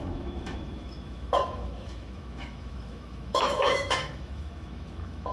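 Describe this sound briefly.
A few light clinks and knocks of kitchenware being handled on a countertop.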